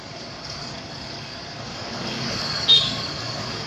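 Steady background hum of road traffic, swelling a little past the middle, with one short, sharp high-pitched sound about three seconds in.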